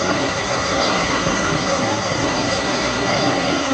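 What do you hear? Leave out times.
Boeing 747-400 turbine whine at the stand: a loud, steady whine with several held tones over a rushing noise.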